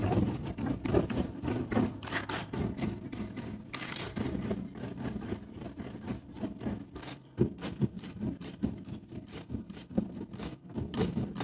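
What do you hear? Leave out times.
Several large Chinese lion-dance drums beaten with wooden sticks in a fast, dense run of strikes, the deep drum tones ringing under them.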